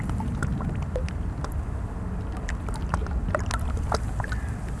Britzer Verbindungskanal meets river Spree, Sunday river side ambience
(Sony PCM D50, DPA4060)